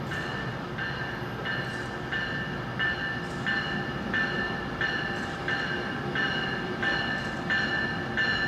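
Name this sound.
train bell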